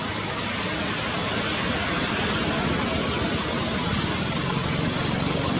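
Steady outdoor background noise, a hiss over a low rumble, with the rumble swelling about four seconds in.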